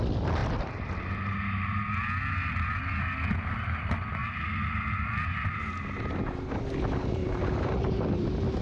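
Wind rushing over the microphone of a skier towed at speed. Then a snowmobile engine runs hard under load, its high whine steady but wavering slightly. In the last few seconds the engine sound drops to a lower steady tone.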